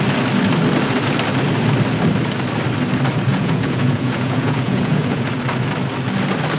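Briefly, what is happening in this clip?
Steady rain hiss mixed with the hiss of car tyres on a wet road, over a low, even rumble.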